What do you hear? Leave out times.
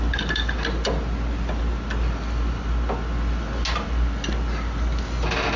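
Pipe wrench gripping and turning a hydraulic cylinder's gland nut, giving irregular metallic clicks and short scrapes in a few clusters.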